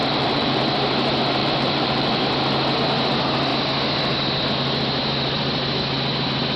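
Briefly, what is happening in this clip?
Helicopter cabin noise in flight: engine and rotor noise running loud and steady, with a constant low hum under a high whine.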